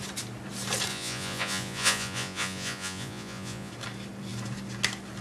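Paper bills and a cash envelope being handled, with scattered soft rustles and clicks over a steady low hum.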